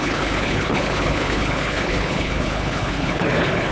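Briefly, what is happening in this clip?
The 2021 VW Golf 8 GTI's 2.0-litre turbocharged inline-four idles steadily.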